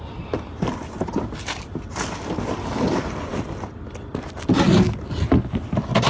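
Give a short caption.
Cardboard shoe boxes being stomped flat under boat shoes: repeated sharp crunches and cracks of folding cardboard, with rustling and scraping as the boxes are shifted between stomps. The crunches come in several bouts.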